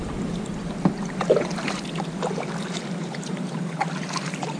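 Sit-on-top kayak being paddled: the paddle blade dips in and drips, giving scattered small splashes and water drips, over a faint steady hum.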